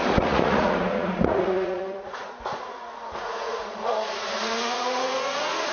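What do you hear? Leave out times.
Osella FA30 sports prototype's Zytek racing engine at high revs climbing a hill course.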